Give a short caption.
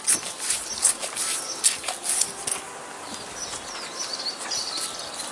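Cow grooming another cow, rubbing its chin along and licking its hide.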